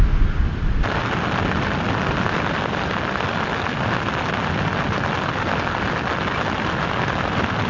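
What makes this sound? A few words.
rain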